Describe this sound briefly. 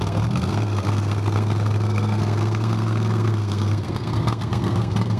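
Monster truck engine running loud and revving, its pitch rising and falling several times as the truck drives across dirt and climbs onto crushed cars.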